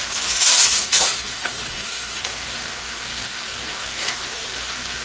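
Aluminium foil crinkling in quick crackly bursts as it is handled and pressed over a large pan, stopping about a second in; after that only a faint steady hiss.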